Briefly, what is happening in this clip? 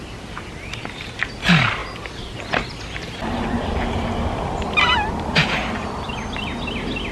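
A man straining to lift a heavy log of about 200 pounds: short strained grunts, with a few sharp knocks and scrapes against the bark.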